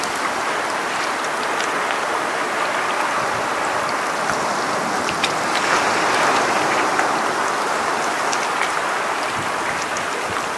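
Sea waves washing against the shore: a steady rush of water that swells about halfway through, with faint light clicks scattered through it.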